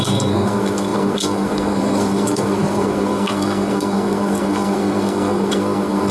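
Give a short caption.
Close-up eating sounds: wet chewing, lip smacks and fingers picking at roast chicken, as scattered small clicks over a steady hum.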